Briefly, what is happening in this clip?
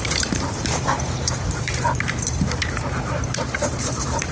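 A dog playing with a toy ball on dry grass and dirt.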